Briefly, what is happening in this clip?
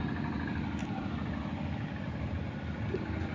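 A motor vehicle engine idling steadily.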